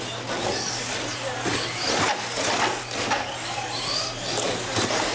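Several 1/10-scale electric short-course RC trucks racing on a carpet track: motors whining up and down as they accelerate and brake, with tyres scrubbing on the carpet and repeated sharp knocks and clatters from landings and hits against the track boards.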